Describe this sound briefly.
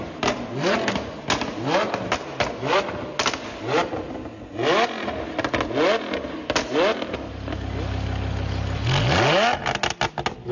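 Lamborghini Huracan LP610-4's V10 through a Fi Exhaust valvetronic cat-back, revved again and again in quick blips with sharp cracks and pops as the revs drop.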